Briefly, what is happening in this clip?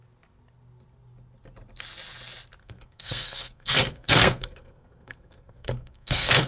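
Cordless DeWalt impact driver running in short pulls, driving small Allen button-head bolts into a motorcycle cylinder head.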